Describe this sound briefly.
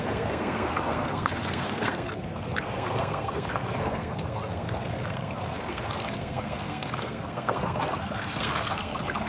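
Water rushing and splashing along the hull of a small melonseed sailing skiff under way, in steady surges, with wind noise on the microphone.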